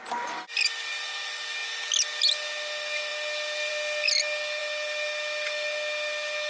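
Microwave oven started from its keypad: a short beep, then the oven starts running with a steady hum. Brief high squeaks cut through a few times.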